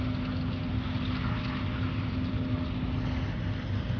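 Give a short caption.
A vehicle running steadily: a continuous low rumble with a steady hum, holding the same level throughout.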